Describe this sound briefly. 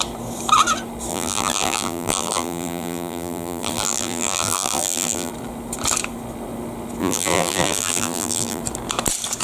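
Plastic toy train engines being handled: scattered clicks, taps and rattles of plastic parts.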